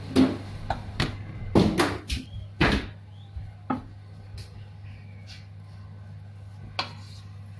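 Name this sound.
spoon and pot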